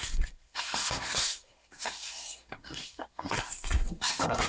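Pages of a painted sketchbook being turned and flattened by hand: a string of short paper rustles and flicks, with a soft knock of the book or hand against the table near the start and again about four seconds in.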